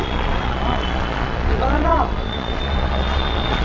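Steady low rumble of vehicle engines and street noise, with two brief bursts of voices, about one and two seconds in.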